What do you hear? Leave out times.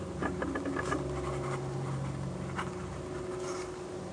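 Fountain pen nib writing on Fabriano Ecoqua paper.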